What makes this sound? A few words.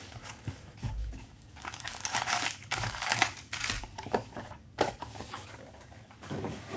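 card pack wrapper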